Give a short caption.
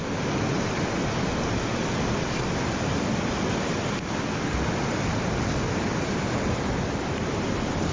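River rapids, whitewater rushing and churning around an open canoe, a steady loud wash of water noise.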